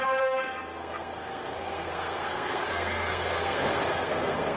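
A truck air horn gives one blast of just under a second as a vintage Brockway truck passes, followed by the steady running of the parading Brockway diesel trucks, growing slightly louder as the next trucks approach.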